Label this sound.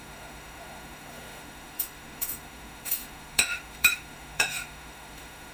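cutlery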